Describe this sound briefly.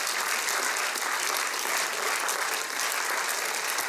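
Large crowd applauding steadily.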